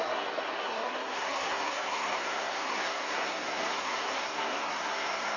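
Loaded car-carrier freight wagons rolling past at speed behind a diesel locomotive: a steady rumble and rattle of wheels on rail, with a faint high wheel squeal near the end.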